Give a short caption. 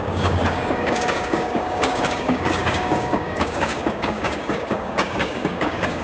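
Train running sounds: a steady, rapid clattering throughout.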